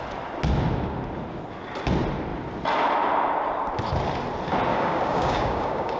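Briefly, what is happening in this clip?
BMX bike tyres rolling and carving on skatepark ramps, the rushing sound swelling and fading with each run. Several sharp thuds of wheels landing and striking the ramps.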